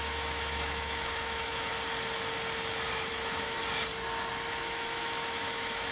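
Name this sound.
electric drill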